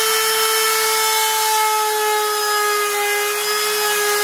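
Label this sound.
trim router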